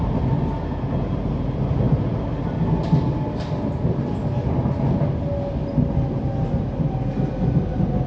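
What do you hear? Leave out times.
Inside the carriage of a Kawasaki-Sifang C151B metro train running on the line.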